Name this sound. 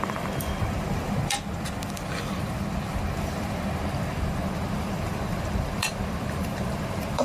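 ladle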